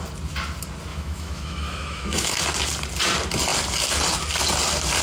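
Plastic mailer bag crinkling and rustling as a hand rummages inside it, starting about one and a half seconds in, over a steady low hum.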